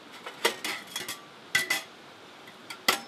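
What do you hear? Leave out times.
Metal clanks and clinks of a portable wood stove being handled and set in place: a dozen or so irregular knocks of its metal parts, some ringing briefly.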